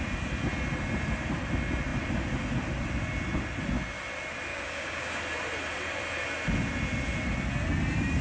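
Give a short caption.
Jet engine of a jet-powered 1995 Freightliner Classic drag truck, run with its afterburner lit in two long blasts: a heavy rumble under a steady high whine.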